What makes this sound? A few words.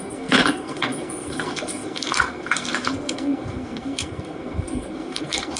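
plastic toys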